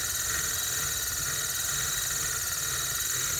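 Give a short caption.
Wind rumbling steadily on the microphone, with a steady high-pitched whine above it.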